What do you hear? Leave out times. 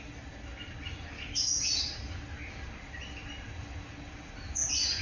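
Bangkok-strain zebra dove (perkutut) singing.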